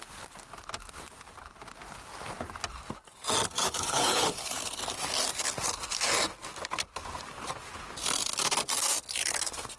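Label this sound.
masking tape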